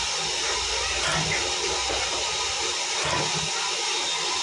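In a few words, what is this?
cutting machine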